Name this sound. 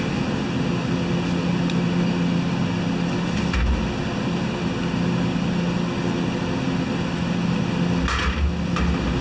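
machine hum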